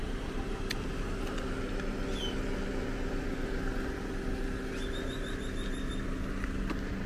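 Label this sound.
ambient rumble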